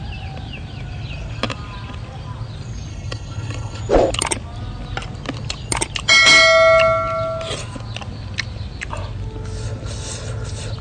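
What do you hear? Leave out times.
Close-up eating sounds of a man chewing deep-fried frog and picking pieces from a plate with his fingers, with scattered small clicks.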